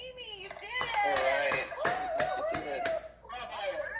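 Several voices exclaiming, with a quick run of hand claps through the middle.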